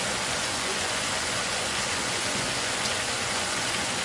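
Marinated sliced pork bulgogi sizzling and bubbling in two frying pans, a steady hiss as the soy-sauce and gochujang marinade liquid boils down.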